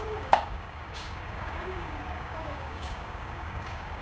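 Kitchen knife cutting a tomato on a wooden cutting board: one sharp knock of the blade on the board about half a second in, then a couple of fainter cuts, over a steady low hum.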